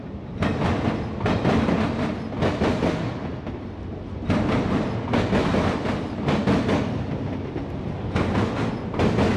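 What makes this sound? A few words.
freight train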